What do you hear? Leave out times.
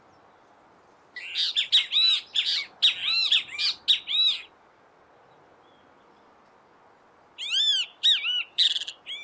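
Great kiskadee (bem-te-vi, Pitangus sulphuratus) calling.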